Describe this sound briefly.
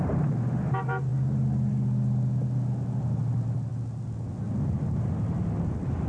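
Busy road traffic, cars and trucks running past without a break, recorded on lo-fi early videotape.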